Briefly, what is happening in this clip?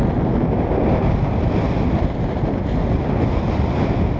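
Steady, loud wind rushing over an action camera's microphone during a paraglider flight.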